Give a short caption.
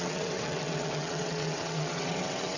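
Several demolition derby car engines revving up and down over one another, loud and continuous.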